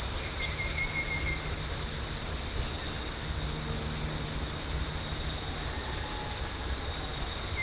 Zhonggua Rd., 桃米里, Puli Township, Taiwan - In the morning
Bird calls, Chicken sounds, Cicadas cry
Nantou County, Taiwan, 3 September 2015